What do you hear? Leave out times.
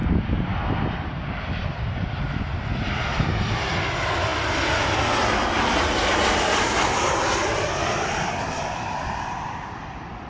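Jet cargo airliner on landing approach passing close overhead.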